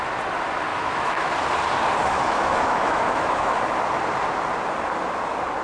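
A vehicle passing along the street, its noise swelling to a peak about halfway through and then fading; no clock chime sounds.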